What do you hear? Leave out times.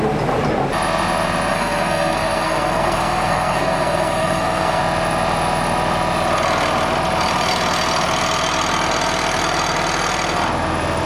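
Fundex F3500 CFA piling rig working a 1500 mm auger: its engine and hydraulic rotary head run steadily, with several steady tones over continuous machine noise.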